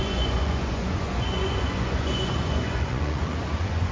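Steady road traffic noise with a deep low rumble.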